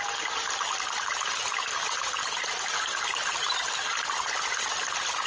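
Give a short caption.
Running water trickling and splashing steadily, a continuous babble.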